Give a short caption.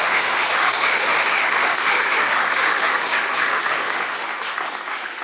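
Audience applauding.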